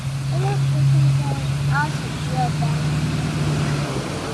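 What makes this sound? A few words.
engine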